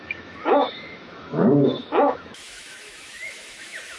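A heron giving three loud calls, each sliding down in pitch, the middle one longer and deeper than the other two. They are followed by a quieter stretch with a faint short call.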